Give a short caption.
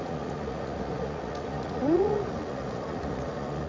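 A woman eating.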